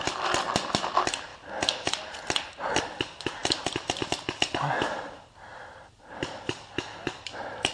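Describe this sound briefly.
Footsteps crunching through dry fallen leaves and twigs, with many irregular sharp crackles and snaps.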